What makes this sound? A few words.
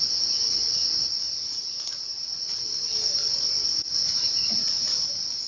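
insects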